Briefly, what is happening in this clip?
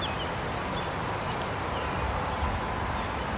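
Woodland ambience: a steady rushing background noise with a few short, high bird chirps now and then.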